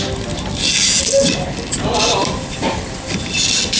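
A plastic rear wiper blade being handled on its wiper arm: rubbing and scraping as the blade is worked against the arm, with a few sharp clicks from the blade's clip.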